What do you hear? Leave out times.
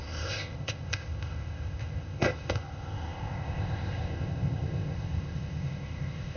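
Small clicks of a plastic cosmetic tube and its cardboard box being handled.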